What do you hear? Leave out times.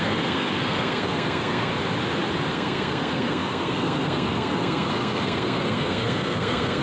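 Steady rush of a large volume of canal water pouring through the open sluice gates of a concrete canal regulator and churning into turbulent white water.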